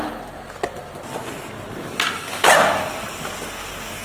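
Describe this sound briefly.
Skateboard flatground tricks on concrete.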